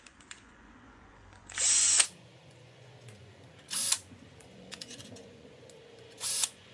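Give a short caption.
Bosch cordless drill-driver motor running in spells, its pitch rising and falling as it speeds up and slows, while screws are worked on a laptop's 2.5-inch drive caddy. Sharp clicks and clinks of the metal caddy and small parts being handled are heard throughout.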